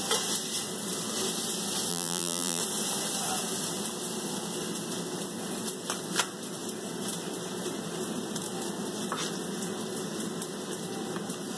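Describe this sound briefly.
A knife clicking now and then against a plastic cutting board as an onion and garlic are peeled and cut, over a steady rushing hiss.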